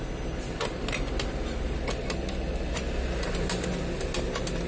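Scattered light clicks and knocks of parts and covers being handled while a photocopier's fixing unit is opened, over a steady low hum.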